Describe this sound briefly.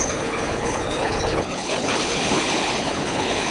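Crawler bulldozer working, with short high-pitched squeals over a steady engine tone.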